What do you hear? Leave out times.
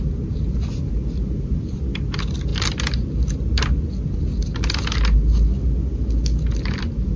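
Thin pages of a small old pocket book being flipped through by hand: faint, short papery rustles and flicks in irregular clusters, over a low steady hum.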